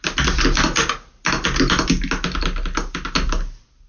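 Typing on a computer keyboard: rapid runs of keystrokes with a brief pause just over a second in, stopping shortly before the end.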